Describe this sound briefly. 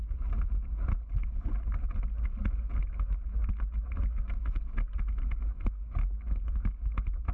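Wind buffeting an action camera's microphone as a kitesurfer rides a surfboard at speed, with a constant heavy rumble and the board's rapid, irregular knocks and slaps against the chop.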